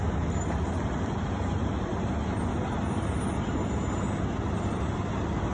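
Steady city street traffic noise: a continuous low rumble of motor vehicles running close by.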